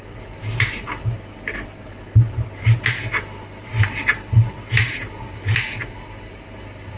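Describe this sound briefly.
Kitchen knife slicing tomatoes on a wooden chopping board.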